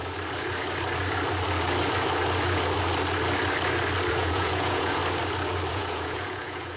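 Cement mixer running, its rotating drum churning wet 80-pound concrete mix: a steady low motor hum under the continuous grinding slosh of the tumbling mix. It fades in at the start and fades out near the end.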